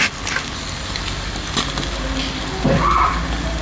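Whole sardines grilling over hot charcoal: a steady faint sizzle with a few sharp crackling pops in the first two seconds. A short, louder indistinct sound comes about three seconds in.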